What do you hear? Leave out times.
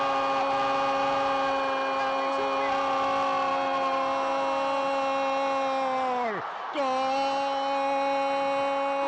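A radio football commentator's long, sustained shout of "gol" for a goal, held on one steady pitch.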